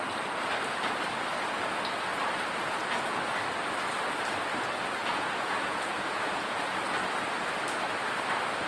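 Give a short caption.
Steady rain falling on a wet concrete yard, a constant even hiss with scattered single drop hits standing out.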